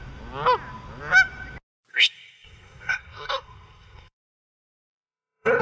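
Two loud Canada goose honks, then a short rising whistle and two fainter honks. Near the end an electric-piano theme tune starts.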